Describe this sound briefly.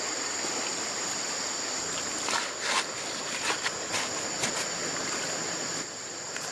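Rushing river water.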